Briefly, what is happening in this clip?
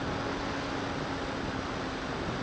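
Wind rushing over an onboard camera on a Bixler 2 RC plane in flight, mixed with the steady hum of its Turnigy D2826-10 brushless motor and 8x5 pusher propeller.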